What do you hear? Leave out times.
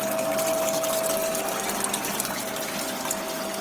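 Water rushing steadily down a mini Dream Mat reduction sluice, over the steady hum of the pump feeding it through a hose.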